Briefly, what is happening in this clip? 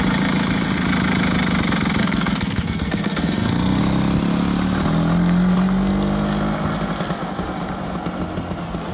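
Vespa PX 150 scooter's two-stroke single-cylinder engine idling with a steady, even putter.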